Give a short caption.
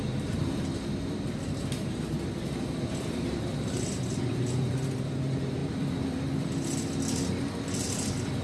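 Inside a moving city bus: the engine runs under steady loud road rumble.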